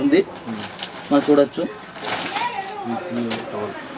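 Voices in a shop: short snatches of speech, then quieter talk with a brief high, wavering voice-like call about two seconds in.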